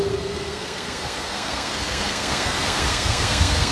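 Steady rushing background noise with a low rumble that swells near the end, after a man's voice trails off in the first half second.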